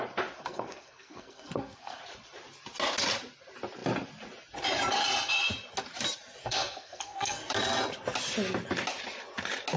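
Stainless steel mixing bowl clattering and scraping as raw chicken pieces are tossed in flour by hand, with irregular knocks of metal on metal from a small metal cup.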